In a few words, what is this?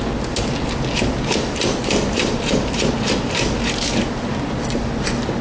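screwdriver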